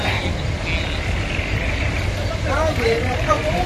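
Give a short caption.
Steady low drone of a wooden fishing boat's diesel engine as it motors past close by, with people's voices in the background.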